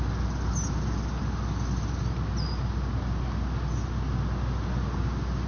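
Garden ambience: a steady low rumble with short, faint high chirps every second or two.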